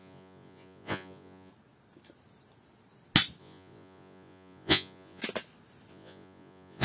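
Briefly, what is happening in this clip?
Hatchet chopping dry branches into short sticks on a wooden chopping block.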